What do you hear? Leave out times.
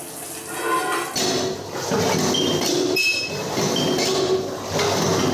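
Steel dishes clattering and ringing as they are washed under a running tap.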